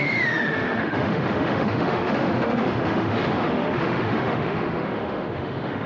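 Whistle of falling bombs gliding down in pitch and ending about half a second in, followed by a continuous rumble of explosions.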